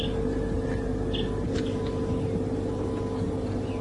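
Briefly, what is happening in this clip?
Outdoor ambience with a steady hum and a few short bird chirps.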